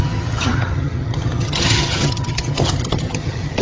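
Handling noises as frozen treats are rummaged in a store chest freezer: crinkling of wrappers around the middle and a sharp knock near the end, over a steady low hum.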